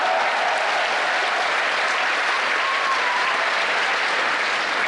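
Congregation applauding steadily, a dense even clapping from a large crowd.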